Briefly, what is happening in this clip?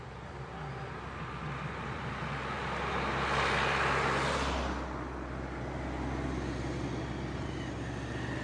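Vehicle engines idling with a steady low hum.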